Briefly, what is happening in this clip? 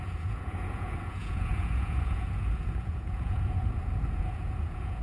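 Airflow of paraglider flight rushing over the camera's microphone.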